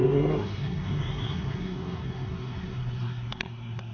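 Motorcycle engine rising briefly in revs, then running at a steady lower pitch and slowly getting quieter as the bike rides on. A few short clicks come near the end.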